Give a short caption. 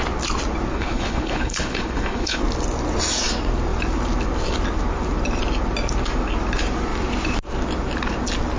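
Close-up chewing and crunching while eating fried danggit (dried rabbitfish), beef tapa and rice by hand, with many small sharp mouth clicks.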